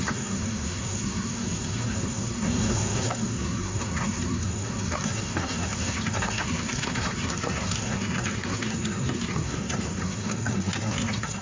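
Tempura-battered butterbur buds (fuki no tou) deep-frying in hot oil: a steady sizzle thick with fine crackling and popping. It cuts off suddenly near the end.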